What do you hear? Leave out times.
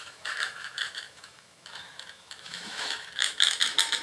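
A bangle clattering and scraping on a hard stone floor as kittens bat it about.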